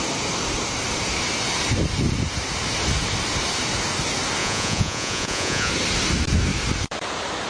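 Strong storm wind and heavy rain: a steady loud rush, with gusts buffeting the microphone now and then. Near the end it cuts off abruptly to a quieter, steadier rush.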